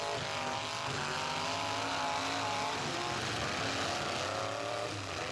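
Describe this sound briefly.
Several demolition derby cars' engines revving hard together, their pitches rising and falling over and over as the cars accelerate, back up and ram one another.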